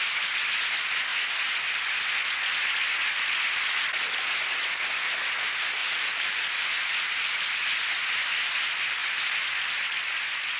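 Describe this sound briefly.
Audience applauding.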